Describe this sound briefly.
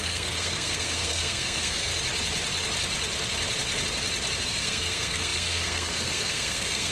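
Tractor engine running steadily under load while towing an Allis-Chalmers All-Crop 60 pull-type combine harvesting soybeans, the combine's machinery running close by. A loud, even drone with a strong low hum that holds throughout.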